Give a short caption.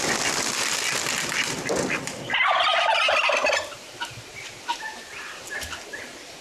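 Farmyard fowl calling.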